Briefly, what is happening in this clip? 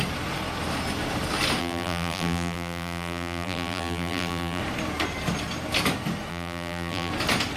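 A 2015 Autocar ACX garbage truck with a McNeilus ZR automated side-loader body runs steadily, its engine rising and falling in pitch as it pulls up and works the hydraulic arm. The arm grabs a cart, lifts it and tips it, among repeated clanks, knocks and short hisses.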